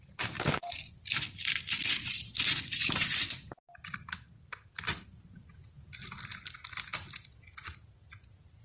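Dry grass and small pebbles rustling and crunching in irregular bursts, with a few sharp clicks, the loudest about half a second in; a long stretch of rustling follows, then another shorter one, and it goes quieter near the end.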